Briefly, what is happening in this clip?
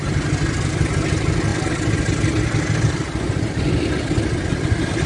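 Container freight train wagons rolling past on the rails, a steady rumble and clatter of wheels on track.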